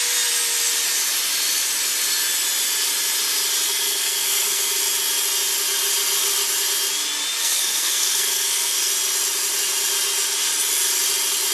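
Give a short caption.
Benchtop table saw running continuously while ripping wooden boards. Its whine drops in pitch each time the blade is loaded in the cut and climbs back between passes, several times over.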